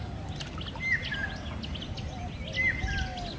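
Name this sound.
bird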